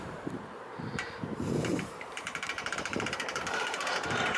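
Fishing reel being cranked: a fast, even clicking from about halfway through, after a short swish about two seconds in.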